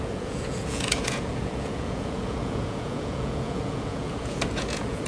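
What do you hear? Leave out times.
Steady low hum of room background noise.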